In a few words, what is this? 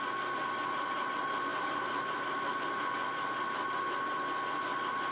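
milling machine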